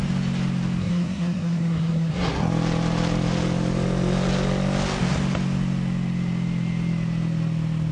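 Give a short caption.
CFMoto NK400 motorcycle's parallel-twin engine pulling through the gears as it is ridden.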